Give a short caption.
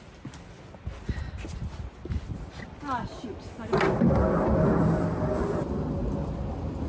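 A few heavy thumps and knocks.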